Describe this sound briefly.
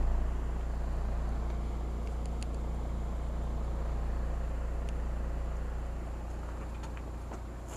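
1988 Heil heat pump's outdoor unit running in heat mode: a steady, smooth, really quiet hum of the compressor and fan.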